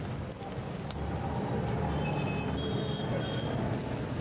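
Egg frying on a hot flat iron griddle, a steady sizzle, with street traffic noise behind it.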